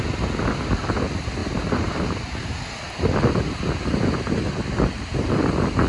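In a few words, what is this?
wind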